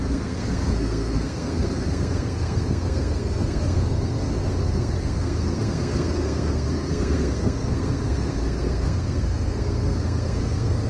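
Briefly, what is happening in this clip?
Wakesurf boat running steadily under way, with a constant low engine rumble.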